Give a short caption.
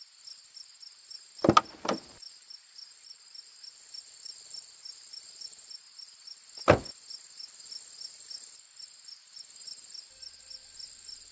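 Crickets chirping steadily while a car's engine runs.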